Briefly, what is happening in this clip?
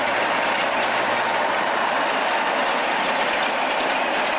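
A Class 47 diesel locomotive hauling a container freight train passes.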